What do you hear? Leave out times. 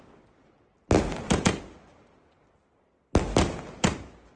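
A 240-shot aerial firework cake firing in repeated volleys.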